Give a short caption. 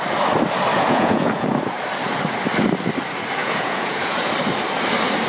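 Freight train of car-carrier wagons loaded with vans approaching and passing at speed.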